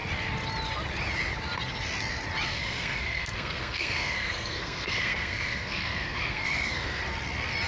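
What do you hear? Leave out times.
Dawn chorus.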